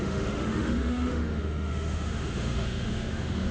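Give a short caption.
Street traffic.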